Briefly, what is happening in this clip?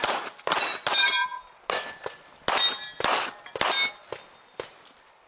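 Rapid pistol fire at steel targets.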